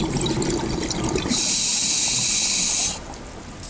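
A scuba diver breathing underwater: bubbly, gurgling exhaled air at first, then a steady hiss of inhaling through the regulator for about a second and a half, stopping a little after the middle.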